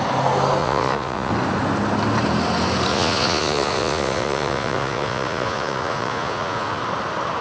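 Jeep Liberty SUV driving by on wet pavement: a steady engine hum under tyre hiss.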